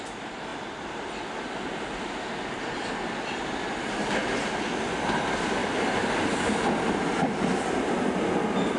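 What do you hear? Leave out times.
R46 subway train pulling into the station, its wheels rumbling on the rails and growing louder as the cars come alongside.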